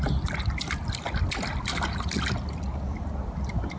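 Small, irregular splashes and trickles of water as toddlers' hands dabble and stir the water in a plastic toy water table.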